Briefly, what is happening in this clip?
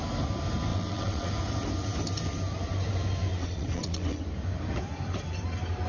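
A diesel-hauled Bangladesh Railway passenger train passing close by: a steady, loud rumble of the locomotive and coaches rolling over the rails, with a couple of sharp clacks.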